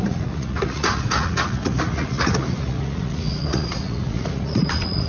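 Scattered clicks and knocks of a plastic car tail lamp housing and its bulb sockets being handled and brought up against the car's rear body, with a sharper knock about two and a half seconds in and two more near the end, over a steady low hum.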